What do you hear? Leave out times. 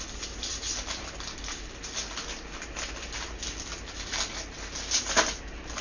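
Foil wrapper of a 2016 Topps Series 2 jumbo card pack being torn open and crumpled by hand.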